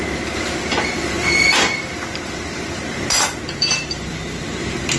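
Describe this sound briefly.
Workshop tool sounds: scattered sharp metal clinks over a steady hum.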